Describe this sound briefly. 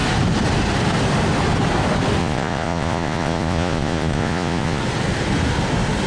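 Steady rushing outdoor wind, buffeting the microphone with a low fluttering rumble.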